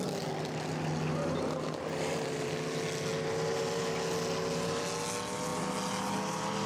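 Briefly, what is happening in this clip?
Engines of a pack of old sedans, linked in three-car crazy-train racing trains, running hard around an oval track. Several engine notes overlap and rise and fall in pitch as the cars work through the laps.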